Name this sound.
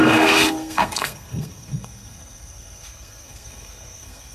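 insects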